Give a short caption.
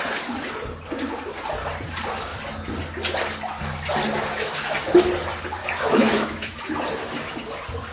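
Water sloshing and splashing around boots wading through a flooded tunnel, in an uneven run of swells and splashes.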